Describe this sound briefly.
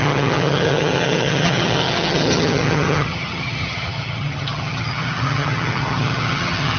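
Car on the road.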